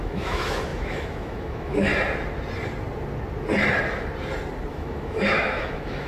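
A man breathing hard while doing back extensions on a mat: a short, forceful breath about every second and three quarters, four times, the first fainter.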